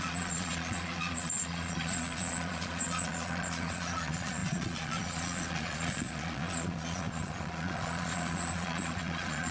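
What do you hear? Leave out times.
Komatsu D41PX crawler bulldozer running steadily under load as it pushes red gravel and soil, its diesel engine with the rattle and clatter of its steel tracks.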